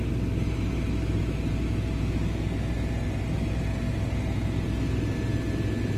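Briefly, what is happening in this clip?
Helicopter in level flight, heard from inside the cockpit: a steady, loud low drone of rotor and engine with constant high-pitched tones over it.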